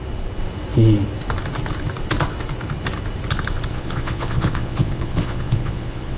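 Computer keyboard typing: a short run of irregular keystrokes from about one and a half seconds in, ending with a last sharp keystroke near the end.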